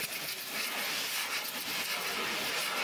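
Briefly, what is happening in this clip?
Tower of fountain fireworks spraying sparks: a loud, steady hiss shot through with quick crackles.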